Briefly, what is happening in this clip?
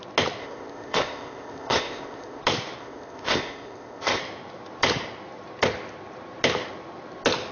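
Hand hammer striking red-hot steel, cut from an old adjustable wrench and held in tongs, on a small round anvil block.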